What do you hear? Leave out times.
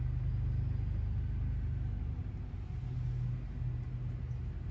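Steady low engine and road rumble of a moving road vehicle, heard from inside the cabin.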